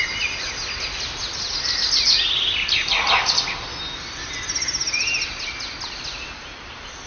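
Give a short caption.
Forest ambience of small birds chirping, whistling and trilling over a steady background hiss, with a few louder calls.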